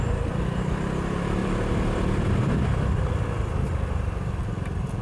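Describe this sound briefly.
Lexmoto Aura 125cc scooter's single-cylinder four-stroke engine running as the scooter rides along and slows down.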